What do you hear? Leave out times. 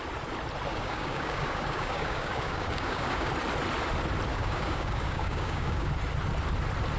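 Steady rush of running, splashing water from a pool's waterfall feature, water spilling in sheets from a raised wall into the pool.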